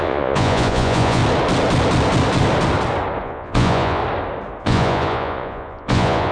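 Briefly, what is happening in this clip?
Sig Sauer MCX Spear 7.62x51/.308 rifle fired in rapid strings of shots. A few short pauses let the echo die away between strings.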